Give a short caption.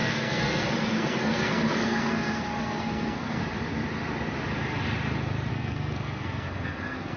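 Airbus A320neo's twin turbofan engines climbing out after takeoff: a low, steady jet rumble that slowly fades as the airliner recedes into the clouds.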